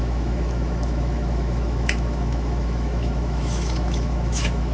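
Wet, squishy eating sounds from a seafood boil being handled and chewed, with a few sharp clicks, over a steady low hum.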